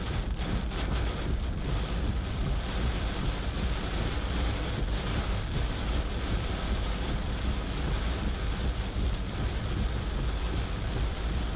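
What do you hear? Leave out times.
Torrential rain drumming on the roof and windscreen of an old kei car, heard from inside the cabin, over a steady low rumble from the car. It is loud and even throughout.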